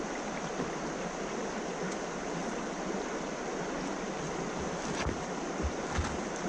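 Shallow river flowing over a rocky bed, a steady rushing babble, with two soft knocks near the end.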